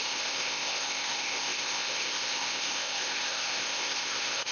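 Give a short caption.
Band sawmill blade running and cutting lengthwise through a large teak log, a steady hissing saw noise.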